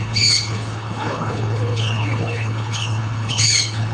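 A bird squawking shrilly several times, the loudest calls about half a second in and near the end, over a steady low hum.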